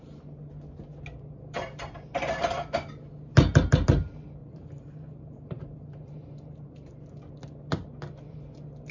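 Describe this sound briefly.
Metal spoon clinking, tapping and scraping against a ceramic mixing bowl and a plastic container as ham salad is spooned out.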